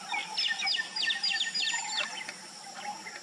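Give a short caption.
Outdoor ambience of insects shrilling steadily, with scattered bird calls.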